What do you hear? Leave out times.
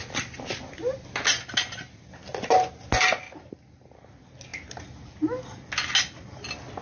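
Eggs being cracked on the rim of a ceramic bowl, with eggshells and a metal spoon clinking on china dishes: scattered sharp taps and clinks.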